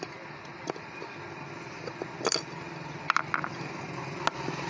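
A screwdriver prying and clicking against a sewing machine motor's end cover as the worn bush is worked out of its seat. The clicks and scrapes are scattered, the loudest about two and a half seconds in, over a steady low hum that rises slightly near the end.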